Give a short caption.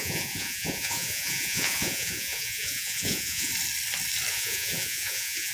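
Sliced onions sizzling in hot oil and pork drippings in a skillet, a steady frying hiss.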